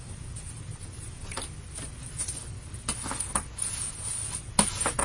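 Paper cover being pressed and smoothed onto a chipboard piece by hand: faint rustles and light taps, with a sharper tap near the end, over a low steady hum.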